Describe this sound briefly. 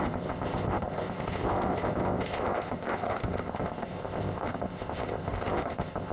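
A train running at speed, heard from on board: a steady rumble of wheels on rail with a rush of air.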